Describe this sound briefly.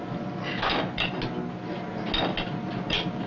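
Metal clanking of a submarine torpedo reload: about eight sharp, irregularly spaced knocks of tools on the torpedo-handling gear, over a steady machinery hum.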